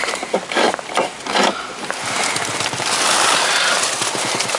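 Plastic dashboard air vent of a 2011 Lifan Breez being adjusted by hand: four or five short clicks of the louvers in the first two seconds, followed by a soft steady hiss.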